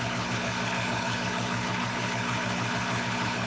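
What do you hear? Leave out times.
Hot air rework station blowing over a RAM module on a board preheater, desoldering its memory chips: a steady blower hiss with an electrical hum and a steady whine.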